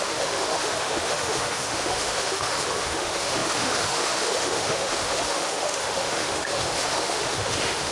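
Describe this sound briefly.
Fast, shallow river riffle rushing steadily: an even wash of flowing water.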